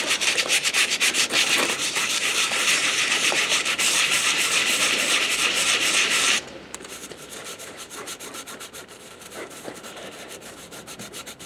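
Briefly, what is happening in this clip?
A small brush scrubbing cream cleanser over a brass locomotive model shell: rapid, scratchy bristle-on-metal rubbing that works off the tarnish. A few light handling ticks come first.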